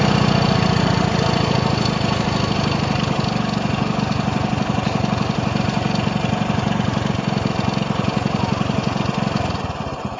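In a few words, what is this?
toy motor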